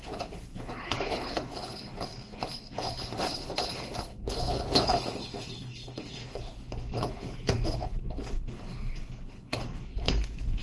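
Stainless-steel door knob lock rattled and turned by hand, with irregular metallic clicks and clatters.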